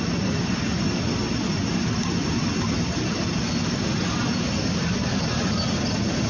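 Steady outdoor background noise: an even low rumble, with a faint steady high-pitched whine over it.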